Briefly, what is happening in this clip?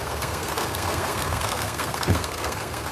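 Steady rain during a thunderstorm.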